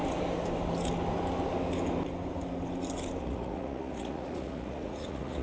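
Steady low engine drone of passing boats in a harbour channel, easing slightly about one and a half seconds in, with a few faint light clicks over it.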